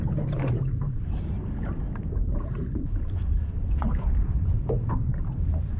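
Low rumble of wind and water against a small aluminium boat's hull, with scattered light ticks and splashes.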